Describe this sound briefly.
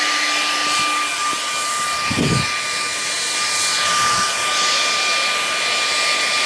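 Hair dryer blowing steadily with a high whine, aimed at a tent's fabric to dry it out.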